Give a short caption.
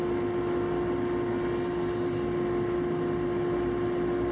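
Laguna 25-inch planer with a ShearTec II spiral cutterhead starting up, its whine rising in pitch and settling into a loud, steady run.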